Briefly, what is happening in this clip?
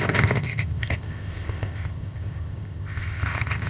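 Scissors cutting through folded cartridge paper: faint snipping and crunching strokes with small clicks of the blades, over a steady low hum.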